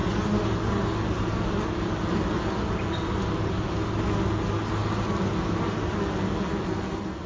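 Honeybees humming in a steady buzz of many bees at the hive entrance. It fades out just before the end.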